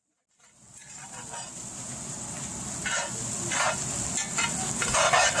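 Fried rice sizzling in a hot frying pan, with a spatula scraping and stirring it in repeated strokes. The sizzle starts about half a second in and grows louder.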